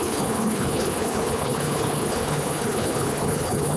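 Insects: a high, fast-pulsing cricket trill over a low buzz of honeybees that comes and goes.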